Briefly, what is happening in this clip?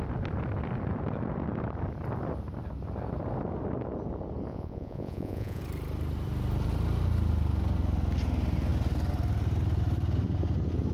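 Motorcycle running along the road with wind buffeting the microphone.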